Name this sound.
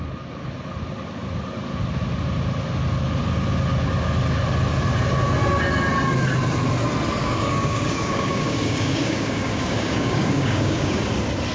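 diesel locomotive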